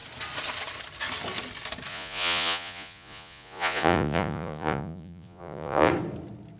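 Plastic wrap crinkling and rustling as it is pulled off cabinet shelves and crumpled up, with louder rustles about two and a half seconds in and again midway through.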